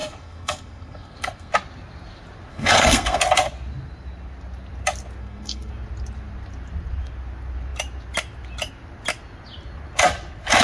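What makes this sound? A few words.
outboard motor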